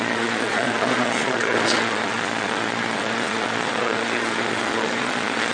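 Steady machine hum with one low steady tone under it, beneath faint background voices. A light click comes at the start and another about one and a half seconds in.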